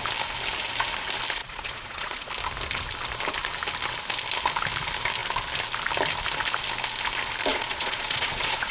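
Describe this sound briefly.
Flour-and-egg-coated pieces of fresh fish frying in hot oil in a pan: a dense, steady crackle and sizzle.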